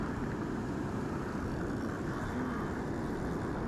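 Wind buffeting the microphone over breaking surf: a loud, steady low rumble.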